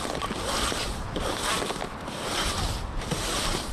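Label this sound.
cable in duct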